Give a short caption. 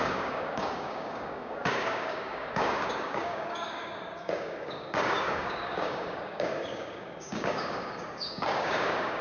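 Paddleball rally.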